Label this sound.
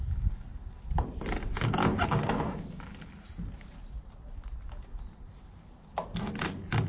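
vinyl wrap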